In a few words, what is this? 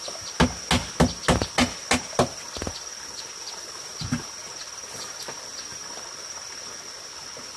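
mallet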